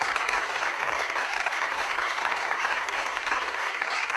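Crowd applauding loudly, a dense, continuous patter of many hands clapping.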